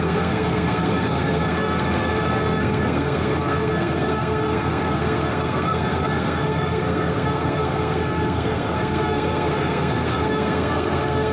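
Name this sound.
locomotive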